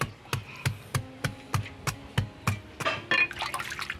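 A large knife chopping the spiky rind off a whole jackfruit, in short sharp strokes about three a second.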